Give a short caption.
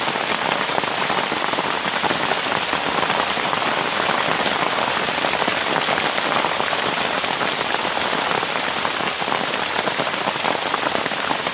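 Heavy rain falling steadily on a plastic tarp shelter, a dense, even patter of drops.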